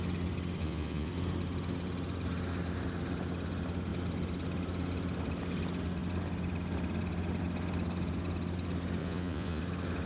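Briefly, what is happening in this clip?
Helicopter in flight, heard from inside the cabin: a loud, steady engine and rotor drone with a low hum.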